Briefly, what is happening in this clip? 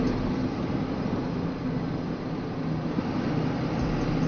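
Steady engine hum and road noise inside the cab of a moving truck.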